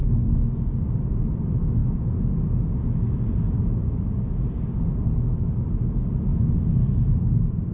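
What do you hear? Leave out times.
Steady low rumble of a car being driven along a road, heard from inside the cabin.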